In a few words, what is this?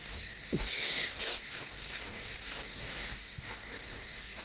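river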